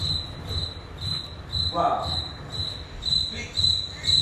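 Cricket-like high-pitched chirping, repeating about three times a second, with low pulses in time with the chirps.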